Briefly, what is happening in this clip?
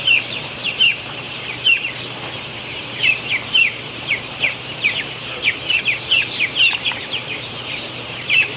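A flock of broiler chickens peeping and chirping continuously, many short high calls overlapping, over a steady low hum.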